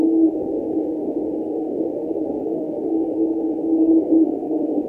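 Morse code from the HiFer beacon PCO, a 3.6-milliwatt CW beacon on the 22-metre band, received on a Ten-Tec RX-340 shortwave receiver. A low keyed beep tone sits in static hiss narrowed by a 500 Hz filter. The tone fades in and out: it is heard briefly at the start, sinks into the noise, and comes back about three seconds in with several dots and dashes.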